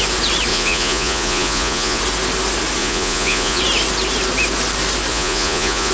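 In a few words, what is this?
bird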